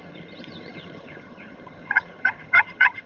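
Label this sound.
turkey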